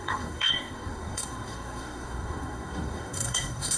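Metal spoon clinking against a small ceramic dish while scooping ground black pepper: a few separate clinks in the first second and a half, then a quick run of clinks about three and a half seconds in.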